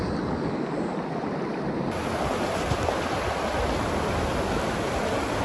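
Steady rushing of shallow creek rapids over rocks. The hiss turns brighter about one and a half seconds in, where the recording changes.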